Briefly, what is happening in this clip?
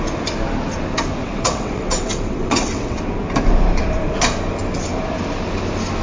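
Metal cutlery and serving utensils clinking against a stainless steel frying pan, a steel bowl and china plates: scattered single clinks.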